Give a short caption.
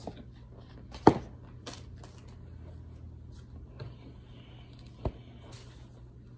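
Handling noises from hard white chalk chunks, a plastic cup of powder with a spoon and a plastic bag: scattered sharp clicks and taps.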